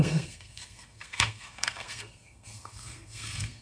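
Magazine page being turned by hand: faint paper rustling with a crisp flick about one and a half seconds in, and a longer rustle near the end.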